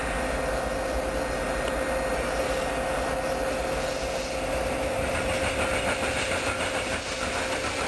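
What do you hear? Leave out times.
Metra commuter train passing: the diesel locomotive's engine running and steel wheels on the rails.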